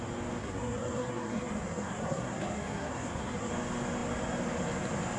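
419 series electric train standing at a platform, humming steadily with a low drone and a faint high whine, slowly getting a little louder.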